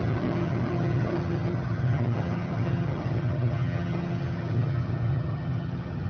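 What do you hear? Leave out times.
John Deere 6710 self-propelled forage harvester running steadily under load, picking up a grass swath and chopping and blowing silage into a trailer alongside, with a low throbbing engine note.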